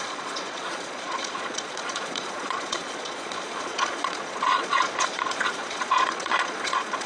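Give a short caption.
Underwater crackling: a dense, irregular patter of small clicks and pops picked up by a camera in its underwater housing.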